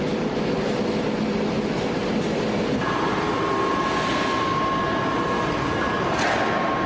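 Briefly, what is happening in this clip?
Steady din of heavy forge-shop machinery at a 12,000-ton forging press.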